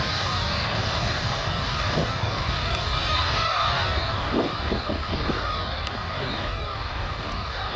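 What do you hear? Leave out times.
Boeing 747-400's four Rolls-Royce RB211 turbofans at takeoff power on the takeoff roll: a steady jet roar with a whining tone that slowly drops in pitch as the aircraft moves away.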